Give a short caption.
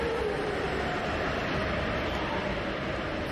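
A transit bus pulling away.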